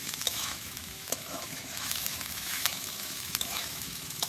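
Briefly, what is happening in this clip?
Onions, garlic, ginger and dried red chillies sizzling in hot oil in a metal kadai, while a metal spatula stirs and scrapes them round the pan with frequent sharp clicks of metal on metal.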